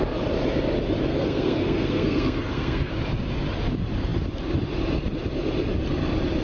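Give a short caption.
An approaching freight train's diesel-electric locomotive running, heard as a steady low rumble, with wind on the microphone.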